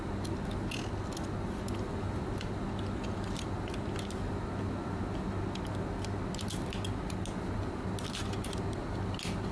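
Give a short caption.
Small sharp plastic clicks and taps as internal parts of a PS5 DualSense controller are fitted by hand and its tabs snapped into place.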